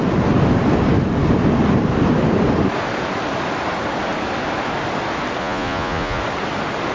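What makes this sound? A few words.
waterfall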